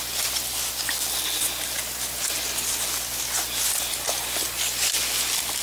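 Hands tucking loose potting soil in around a plant in a plastic nursery pot: scattered soft crackles and rustles of soil being worked.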